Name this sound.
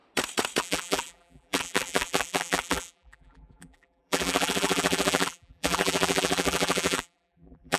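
airsoft gun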